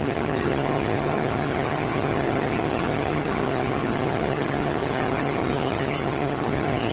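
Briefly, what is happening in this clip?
Dense, steady din of a large flock of broiler chickens packed in a shed, thousands of birds chattering and peeping at once over a steady low hum.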